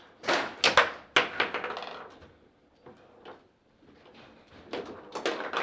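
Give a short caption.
Foosball in play: sharp clacks and knocks of the ball against the plastic players, the rods and the table, with several much louder hits spaced through and lighter ticking runs in between.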